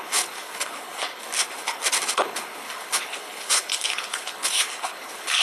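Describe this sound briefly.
Trading cards handled on a table: a few light clicks and taps as cards are set down.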